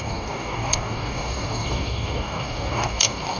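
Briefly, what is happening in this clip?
A spinning reel during a cast.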